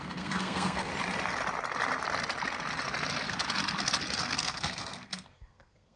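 Battery-powered TrackMaster toy train's small electric motor and gearbox whirring steadily as it runs along plastic track pulling a coal truck; the sound cuts off about five seconds in.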